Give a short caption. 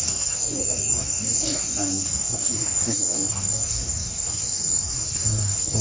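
Insects keeping up a steady, unbroken high-pitched drone, with a couple of faint knocks beneath it.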